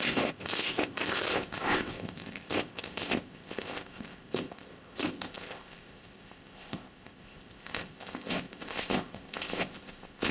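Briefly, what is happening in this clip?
Pink fluffy slime squeezed, pressed and stretched by hand, giving irregular runs of sharp crackling pops and squishes as trapped air is forced out. The sound breaks off briefly a few times between handfuls.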